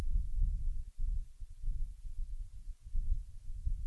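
Low, irregular rumble with no speech. It drops out briefly about a second in and again near the three-second mark.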